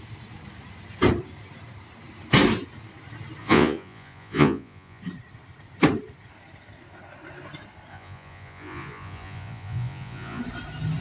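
Dump truck's diesel engine running steadily while its bed is raised to tip a load of soil and rock, with five loud bangs over about five seconds. Near the end the engine revs up.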